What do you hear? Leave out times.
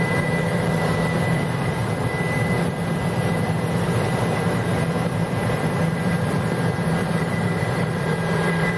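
Helicopter in steady cruise heard from inside the cabin: a loud, even drone of rotor and engine with a thin, steady high whine above it.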